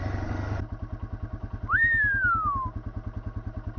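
Yamaha TW200's single-cylinder four-stroke engine: wind rush while riding, then under a second in the wind drops away and the engine settles to a steady idle of even pulses, about twelve a second. A whistle-like note, about a second long, rises and then slowly falls around two seconds in.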